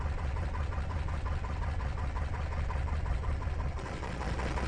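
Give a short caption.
1992 Torpedo TX55A tractor's diesel engine idling steadily, with an even rhythmic beat.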